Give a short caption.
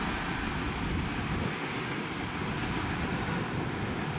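Diesel engines of several Shantui crawler bulldozers running steadily under load while pushing mud.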